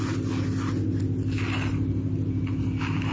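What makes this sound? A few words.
fidget toy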